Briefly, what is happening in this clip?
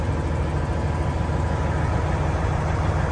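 Peterbilt semi truck's diesel engine idling, heard from inside the cab: a steady low rumble that does not change.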